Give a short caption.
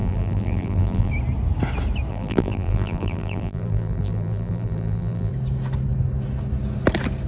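Baseball pitches smacking into a catcher's leather mitt.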